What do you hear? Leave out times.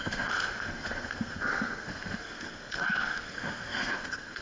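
Sparse clicks and scrapes of ice-climbing gear (ice axe, rope, crampons on ice) close to a body-worn camera, over a faint steady hiss.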